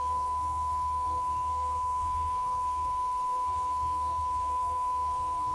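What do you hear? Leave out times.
A steady pure test tone held without a break, over a low hum.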